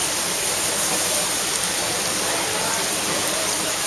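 Steady rush of running and bubbling water from aerated live-seafood tanks.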